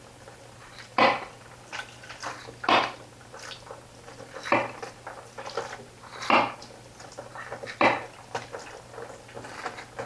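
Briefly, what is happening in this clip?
Kitchen knife cutting green bell peppers on a wooden cutting board.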